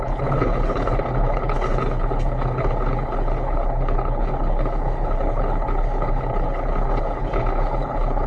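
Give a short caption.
Foxbat A22LS light aircraft's Rotax 912 four-cylinder engine running steadily at taxi power, heard from inside the cockpit.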